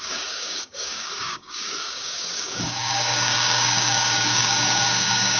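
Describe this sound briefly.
A cloth rubbed in repeated strokes along a wooden axe handle.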